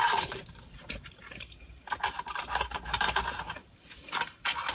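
Paper food wrapper and a cardboard fry carton rustling and crinkling as they are handled, in short irregular bursts.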